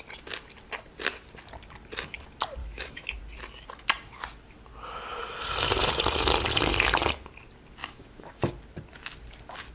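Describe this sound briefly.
Close-up chewing of thick cold udon noodles, with many small wet mouth clicks.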